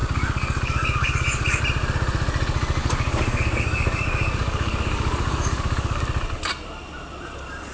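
KTM 390's single-cylinder engine running steadily at low revs as the motorcycle rolls slowly to a stop, then cutting out suddenly about six seconds in, followed by a sharp click.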